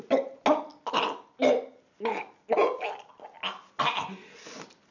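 A man making exaggerated throaty retching noises as a mock feeding, a string of about ten short bursts roughly two a second, the last one longer and breathier.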